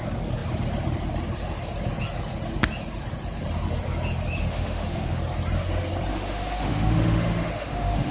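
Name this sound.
dump truck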